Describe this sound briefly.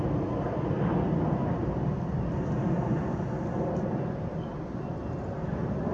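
Airbus A330 twin-engine jet airliner passing low overhead on approach with its gear down, its engines a loud steady rumble.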